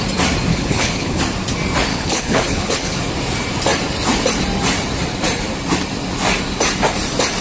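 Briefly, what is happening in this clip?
Railway train running along the track, its wheels clattering with many sharp irregular clicks over a steady rumble.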